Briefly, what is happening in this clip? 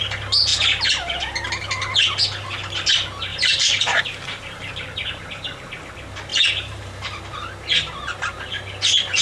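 Aviary birds calling: a busy run of short, high chirps and tweets, from the small Australian parakeets kept with the bantam chickens.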